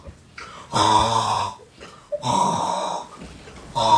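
A person's voice making four drawn-out wordless sounds, each about a second long, with short pauses between them.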